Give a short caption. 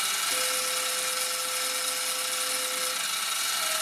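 Mini mill running an automated routine: the spindle motor hums steadily while the Arduino-driven stepper motors whine in turn as the axes and rotary table move.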